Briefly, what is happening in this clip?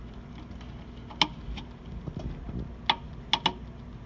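A few sharp, irregular clicks from hand work at the drain of a Duramax diesel's fuel filter housing as it is drained, over a low steady hum.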